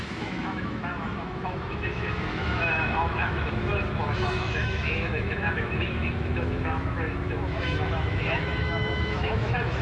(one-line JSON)
{"title": "Castle Donington, UK - British Motorcycle Grand Prix 2002 ... 500cc ...", "date": "2002-07-14 10:00:00", "description": "500cc motorcyle warm up ... Starkeys ... Donington Park ... warm up and associated noise ... Sony ECM 959 one point stereo mic to Sony Minidisk ...", "latitude": "52.83", "longitude": "-1.37", "altitude": "81", "timezone": "Europe/London"}